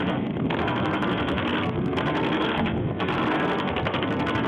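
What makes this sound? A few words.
machine gun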